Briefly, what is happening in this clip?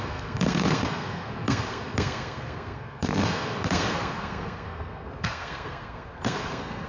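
Daytime aerial fireworks display.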